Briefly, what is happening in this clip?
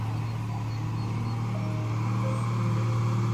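Diesel locomotive's engine running loud under power as it moves along the platform.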